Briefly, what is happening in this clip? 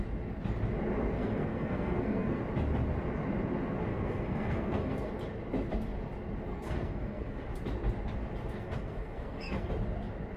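Onboard running sound of a KiHa 54 diesel railcar.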